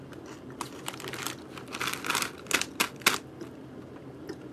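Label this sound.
chip bag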